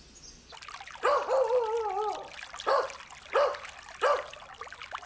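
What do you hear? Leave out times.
A string of different animal calls, one after another. First come a few short sharp chirps from a grey squirrel.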